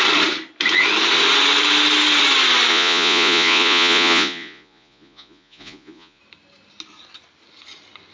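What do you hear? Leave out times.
Electric mixer grinder (mixie) grinding roasted peanuts to a paste in pulses.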